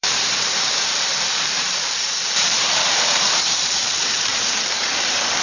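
A steady, even hiss that starts suddenly and cuts off suddenly.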